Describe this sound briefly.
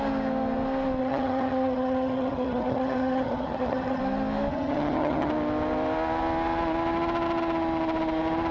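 Onboard sound of a race motorcycle's engine running hard at high revs over a rush of wind noise.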